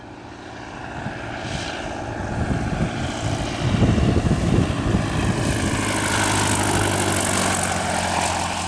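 Propeller-driven light aircraft's piston engine running as it flies in low to land and passes close by, growing steadily louder to a peak about six and a half to seven and a half seconds in, then starting to fade.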